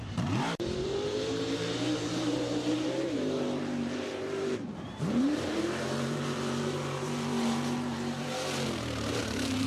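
Mud racing truck's engine running flat out at wide open throttle, held at high revs. It breaks off for an instant just under a second in, then about five seconds in it drops briefly and climbs quickly back up to a steady high pitch.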